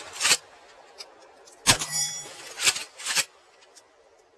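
Mossberg 590S 12-gauge pump-action shotgun: the slide racked back and forward with two clacks at the start, one shot about two seconds in, then the slide racked again with two clacks about a second after the shot.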